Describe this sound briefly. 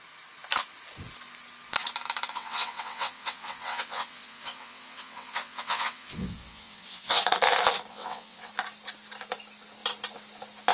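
Scattered clicks and metallic rattles of bar clamps being handled and tightened on a glued wooden block.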